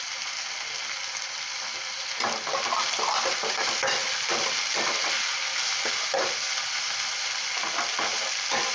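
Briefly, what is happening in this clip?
Chopped onion and tomato sizzling in oil in a pan, with a steel spatula stirring and scraping through them.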